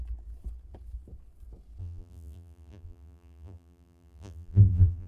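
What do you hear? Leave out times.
A cardboard product box and its paperboard inner boxes being opened and handled: scattered taps, clicks and dull thumps of card.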